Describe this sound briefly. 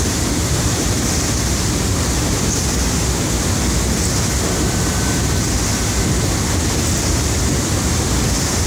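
Sulzer paddle-steamer steam engine running under way, heard in its engine room: a loud, steady rushing hiss over a low rumble.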